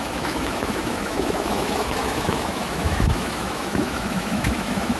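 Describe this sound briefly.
Storm runoff from typhoon rain rushing down a rocky hillside trail and spilling over rocks in a small cascade.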